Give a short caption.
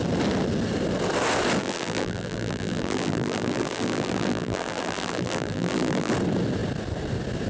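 Freefall wind rushing over a skydiving camera's microphone.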